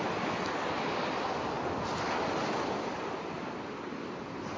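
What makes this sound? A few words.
sea waves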